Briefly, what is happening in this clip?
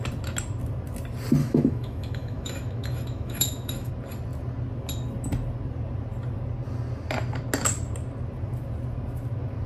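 Metal parts of a uniball press tool being handled and fitted onto a steel upper control arm: scattered light metallic clinks and taps.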